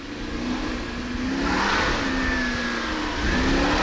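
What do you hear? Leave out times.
2004 Porsche Cayenne Turbo's twin-turbo V8 revving up and down as the SUV slides through a dirt slalom.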